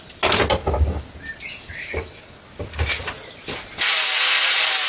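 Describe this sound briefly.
Scattered knocks and clicks of metal clamps, a vise and a wooden handle scale being handled and set on a knife blade.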